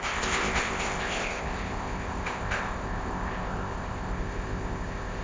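Steady low rumble of buses idling nearby. A loud rush of hiss comes about half a second in and fades over a second, and a couple of short clicks follow a little later.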